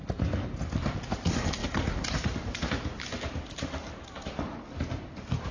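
Hoofbeats of a horse cantering on soft arena dirt: a quick, uneven run of dull thuds.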